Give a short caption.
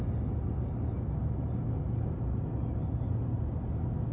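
Steady low road and engine rumble inside a truck cab cruising at highway speed.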